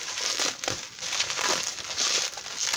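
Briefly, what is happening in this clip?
Plastic bubble wrap crinkling and crackling in irregular bursts as it is pulled and unwrapped by hand from a packed item.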